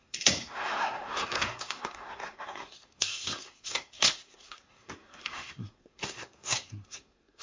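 Plastic packaging being handled by hand: a clear plastic cover and a moulded plastic tray crackling and clicking as a diecast model truck is unpacked, with a stretch of rustling about half a second in and sharp crinkles near the middle.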